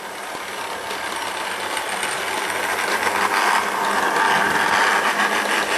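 Model train running along the track and passing close by: small electric motor whine with fine rapid rattling of wheels on rail, growing louder to a peak about four and a half seconds in and then fading. A short click right at the start.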